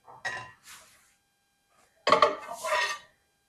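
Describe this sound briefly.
Ceramic dishware and a metal ladle clinking and scraping: a ladle knocking against a small bowl packed with rice.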